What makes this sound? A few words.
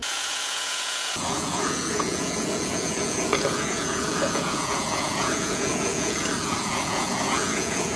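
power tool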